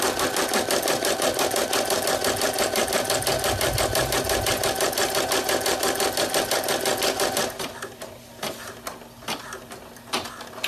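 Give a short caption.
Computerized embroidery machine running a placement stitch.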